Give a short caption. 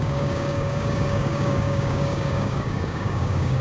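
Snowmobile engine running steadily under way, heard from on board, with a continuous drone.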